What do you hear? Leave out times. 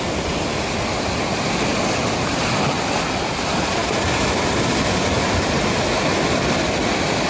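Small ocean waves breaking and washing up the shore.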